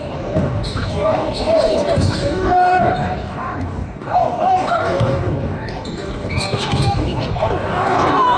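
Basketball game on a hardwood gym court: sneakers squeaking and the ball bouncing, with players' voices, all echoing in a large hall.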